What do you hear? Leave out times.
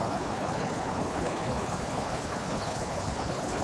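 Steady outdoor background noise.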